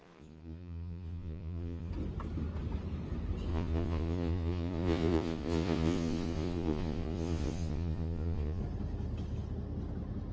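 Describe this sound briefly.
A diesel train rumbling close by.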